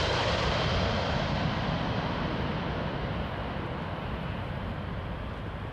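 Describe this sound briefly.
Boeing C-17 Globemaster III's four Pratt & Whitney F117 turbofan engines on final approach, passing low overhead.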